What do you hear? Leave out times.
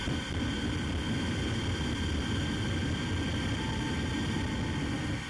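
Shockwave jet truck's three jet engines running at full blast with afterburner. A steady high turbine whine sits over a loud, rapidly fluttering rumble from the flaming exhaust.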